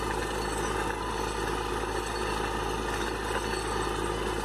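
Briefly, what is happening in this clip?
Borewell drilling rig's engine running steadily while water and air gush and splash continuously out of the bore.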